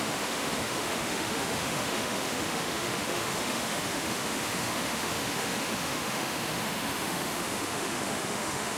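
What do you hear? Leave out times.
Horeb Falls' multi-level cascade rushing steadily over rock: a dense, even roar of falling water.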